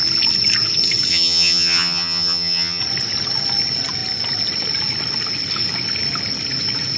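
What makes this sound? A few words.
pouring water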